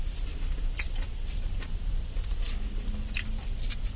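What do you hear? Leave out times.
Close-up eating sounds of a green salad.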